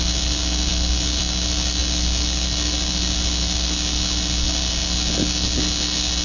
Recording using coil pick-up microphone of short walk under power line. Sound increases directly under the powerline and again near the bridge over floodgate.
6 December 2020, ~16:00